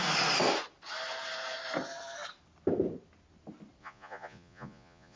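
DeWalt 20V cordless drill turning a step bit through a Club Car DS dash panel, a steady motor whine with the grinding of the cut. It stops briefly just after half a second in, runs again, and stops about two and a half seconds in, followed by a few light clicks and knocks.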